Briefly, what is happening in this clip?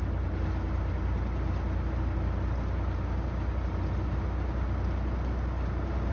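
Steady low drone of a conventional truck's engine and road noise, heard from inside the cab while cruising at a constant speed.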